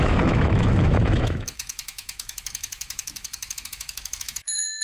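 Mountain bike's rear freehub ratcheting: a fast, even run of clicks, about a dozen a second, after the rough riding noise cuts off about one and a half seconds in. A bright ringing ding near the end.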